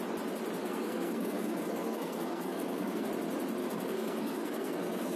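Steady, even mechanical noise with no clear beat.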